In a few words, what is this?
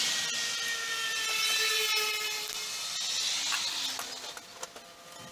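metalworking tool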